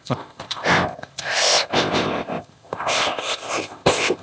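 Close-miked eating sounds from a bowl of hot sour cabbage fish soup: a few long slurps of soup and noodles, with soft chewing and chopstick clicks between them.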